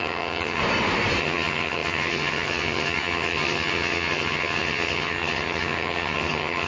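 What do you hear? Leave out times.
Indian express train passing at high speed.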